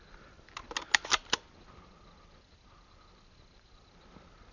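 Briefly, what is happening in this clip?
Footsteps crunching through dry fallen leaves and twigs in three short runs of a few steps each, with pauses between.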